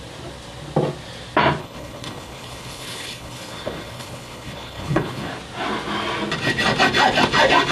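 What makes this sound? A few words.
rasp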